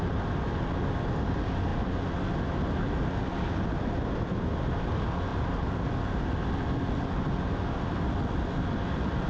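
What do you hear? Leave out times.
Motorcycle on the move at road speed: a steady, unbroken mix of engine, tyre and wind noise.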